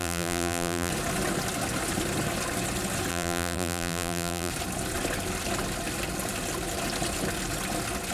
Soundscapes > Nature
A recording of water flowing through a stream in a park.
recording, ambience, water, stream, flowing, field, Re